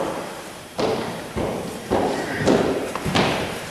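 Footsteps, about six heavy steps a little over half a second apart.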